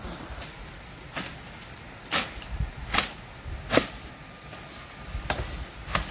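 A series of sharp knocks or cracks, several of them at irregular intervals, over a low rumble that grows louder near the end.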